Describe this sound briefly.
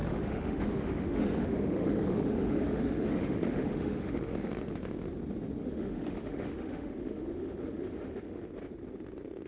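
Rocket launch.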